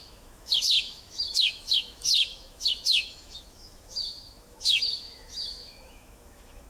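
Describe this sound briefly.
Bird chirping: runs of quick, high, downward-sweeping chirps with short pauses between them.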